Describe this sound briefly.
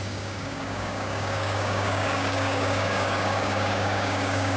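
Steady machine drone close beside a parked Boeing C-17A Globemaster III.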